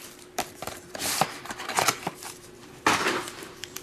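Plastic shrink wrap crinkling as it is stripped off a trading-card box, with the box and foil packs handled, in irregular rustling bursts.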